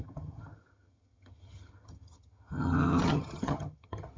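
Hands handling the plastic shell of a model locomotive: scattered light clicks and rubbing. About three seconds in there is a short, loud, wordless vocal sound from a man.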